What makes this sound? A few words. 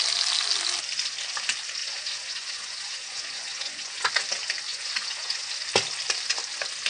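frying pan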